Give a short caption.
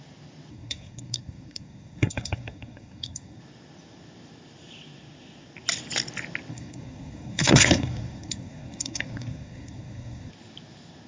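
Scattered small clicks and crunches of in-shell peanuts as an eastern chipmunk takes and nibbles them from a hand.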